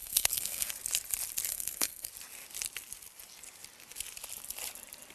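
The charred, brittle outer leaves of an ember-roasted red cabbage crackling and crunching as gloved hands break them off, with scattered sharp snaps. It is busiest in the first couple of seconds and quieter toward the end.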